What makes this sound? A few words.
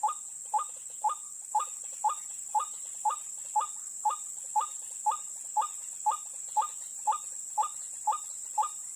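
waterhen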